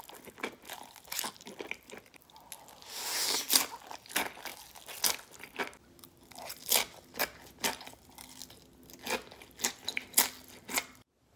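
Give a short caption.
Close-up eating sounds: Green Takis rolled tortilla chips and green ramen noodles being crunched and chewed.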